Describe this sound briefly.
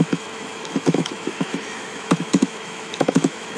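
Typing on a computer keyboard.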